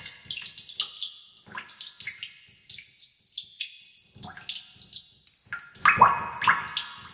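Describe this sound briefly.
Water drops falling into a tub of water, plinking in different tones and at uneven speeds.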